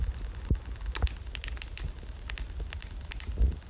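Plastic keypad buttons of a Baofeng UV-5R handheld radio being pressed: a dozen or more short, irregular clicks as a frequency is keyed in. There is one low thump about half a second in.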